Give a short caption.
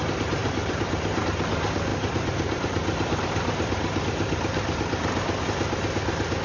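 Engine of a borehole drilling rig running steadily at a constant speed with a fast even pulse, as the rig drills and circulates muddy water through the mud pit.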